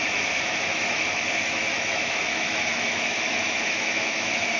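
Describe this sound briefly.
Sawmill band saw cutting through an acacia log: a steady hissing whine of the blade in the wood, even and unbroken throughout.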